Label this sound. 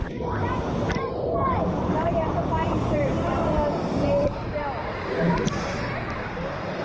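water sloshing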